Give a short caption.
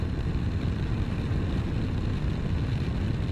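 Onboard sound of a Skip Barber open-wheel formula car lapping at speed. Its engine runs steadily under a dense low rumble of wind and road noise, with no breaks.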